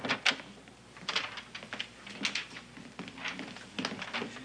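Typewriter keys clacking in irregular runs of sharp clicks, several a second, starting abruptly.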